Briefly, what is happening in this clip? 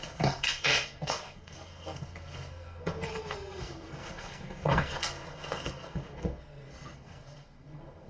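A cardboard shipping case of trading-card boxes being opened by hand: scattered knocks and scrapes of cardboard.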